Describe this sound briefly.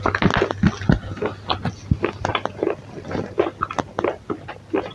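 Close-mic chewing of dried beef biltong.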